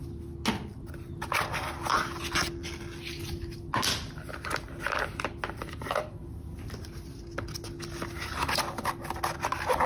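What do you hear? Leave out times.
Cardboard and paper packaging being handled by gloved hands: scattered taps and clicks as a watch band and a film-wrapped watch are lifted from a cardboard insert.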